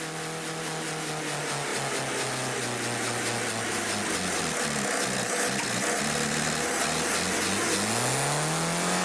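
Car engine running on cold, thick oil after a start at about minus 30: the revs sag, waver unevenly for a few seconds, then climb smoothly about seven and a half seconds in and hold high.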